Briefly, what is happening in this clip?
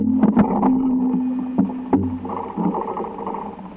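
A motor vehicle close by.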